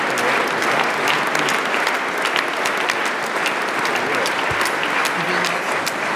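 Audience applauding steadily, many hands clapping together, beginning to die down near the end.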